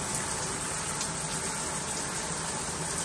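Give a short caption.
Shower running: a steady spray of water from the shower head striking the shower wall.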